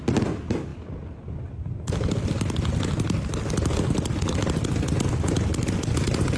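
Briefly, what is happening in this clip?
Fireworks display: dense, continuous crackling and popping of aerial shells and firecrackers.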